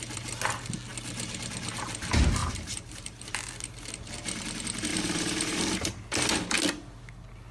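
NewTek industrial single-needle sewing machine fitted with a roller foot, stitching through two layers of heavy vinyl: a rapid, even clatter of needle strokes. There is a dull thump about two and a half seconds in, and a few sharp clacks near the end, after which the machine stops.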